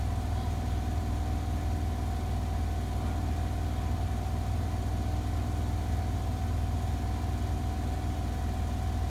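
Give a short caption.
Front-loading washing machine running in its rinse stage with a steady low hum and a faint steady whine, unchanging throughout.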